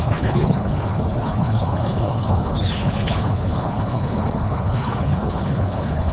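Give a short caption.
Steady chorus of insects trilling in a continuous high-pitched band.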